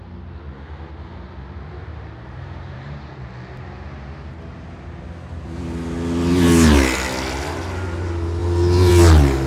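Two racing motorcycles pass at speed one after the other, about two and a half seconds apart. The engine note builds as each one approaches and drops sharply in pitch as it goes by, and the second pass is the louder.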